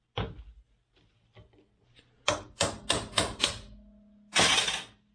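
Bench work on a turbocharger actuator: a single knock, then a quick run of about five sharp taps on metal, followed by a short burst of hiss.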